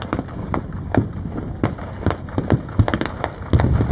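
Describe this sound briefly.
Dense blank gunfire: rapid machine-gun bursts and crackling rifle shots throughout, with a few deeper booms.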